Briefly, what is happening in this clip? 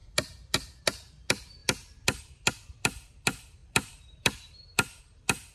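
Hammer strikes on a wooden crossbar-and-post joint, fixing the crossbar to the upright: a few faint taps.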